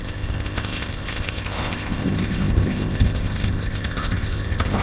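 Steady low rumble with faint scattered clicks from a spinning fishing reel being cranked to bring in a fish.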